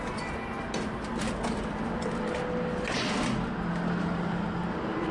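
Lift (elevator) with sliding doors: a few light clicks, then a loud sliding-door noise about three seconds in, followed by a steady low hum.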